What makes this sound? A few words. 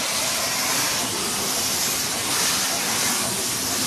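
steam locomotive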